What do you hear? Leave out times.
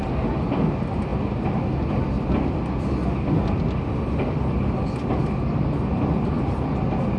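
Running noise heard inside a JR Kyushu 811 series renewed electric train, motor car KuMoHa 810-7609, cruising at speed. A steady rumble of wheels on rail carries a faint steady high tone and a few light clicks.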